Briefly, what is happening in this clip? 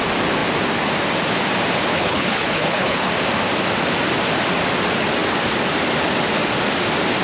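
Steady rushing of a waterfall, water cascading down broad granite slabs.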